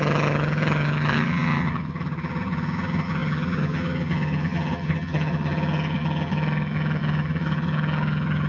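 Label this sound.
minibike engine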